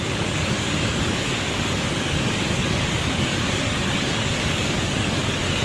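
A muddy river in flash flood, rushing past in a steady, unbroken wash of noise.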